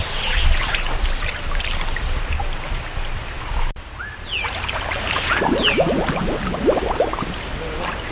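Warm spring-fed pool water sloshing and splashing around a bather wading and dipping in it, with a steady low rumble and short high bird chirps over it. The sound drops out briefly about three and a half seconds in, at a cut.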